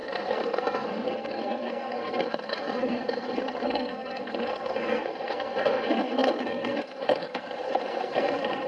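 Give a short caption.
Battery-powered Plarail toy train's small electric motor and plastic gearbox whining steadily as it runs along plastic track, with occasional sharp clicks.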